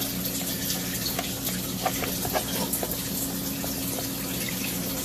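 Steady hum of running aquarium pumps with water circulating, and a few faint clicks as pump cable connectors are handled.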